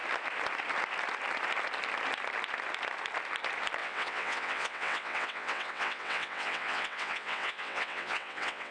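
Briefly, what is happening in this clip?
Large audience applauding in a long, steady round of clapping.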